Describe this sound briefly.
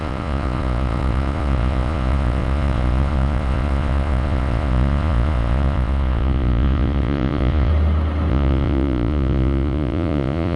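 Class 73/9 electro-diesel locomotive's diesel engine idling with a steady low hum.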